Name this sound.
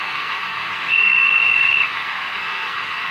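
model locomotive sound decoder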